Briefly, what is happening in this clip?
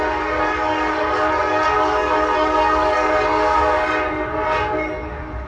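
A Norfolk Southern freight train's lead GE diesel locomotive sounds its chime horn in a series of separate blasts, long and short, as it approaches a grade crossing.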